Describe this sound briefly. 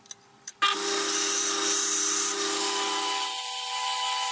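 A few clicks.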